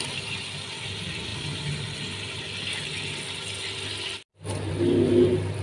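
Steady hiss over a low hum from a pot of vegetables cooking on the stove as shredded cabbage is tipped in, cut off twice by brief dropouts.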